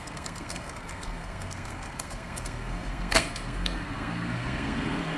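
Laptop keys being tapped one by one as a boot password is typed, ending about three seconds in with one much louder key press that sends the password. A steady hum runs underneath.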